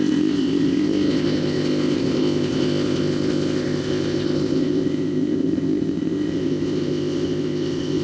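BMW S1000RR's inline-four engine idling steadily and loudly through its new aftermarket exhaust, with a brief rise and fall in pitch near the end.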